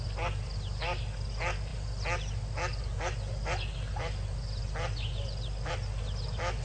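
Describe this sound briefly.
Yellow-billed ducklings peeping continuously.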